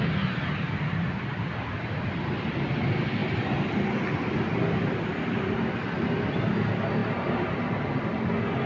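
Steady rumble of road traffic, motorbikes and cars passing on a busy street.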